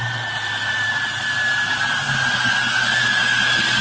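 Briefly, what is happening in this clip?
A small 4S 3-inch cinewhoop quadcopter flying: its motors and propellers whine steadily, the pitch wavering a little and the sound swelling somewhat toward the later part.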